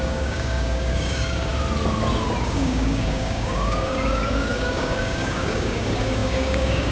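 A siren wailing: its pitch rises, falls and rises again, then cuts off about five and a half seconds in, over a steady low rumble.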